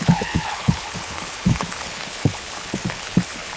Rain in the evening, Taavi Tulev